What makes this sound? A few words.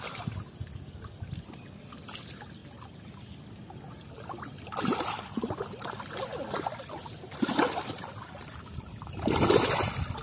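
muddy water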